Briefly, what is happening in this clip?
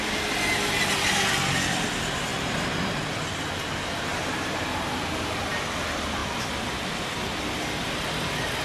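Airbus A350's Rolls-Royce Trent XWB jet engines as the airliner rolls along the runway.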